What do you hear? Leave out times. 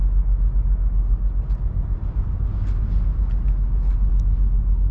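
Outdoor city ambience: a steady low rumble, with scattered faint clicks throughout.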